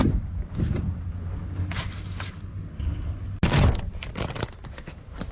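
Thin plastic bag crinkling and rustling in short bursts as it is handled, with a louder knock a little past the middle.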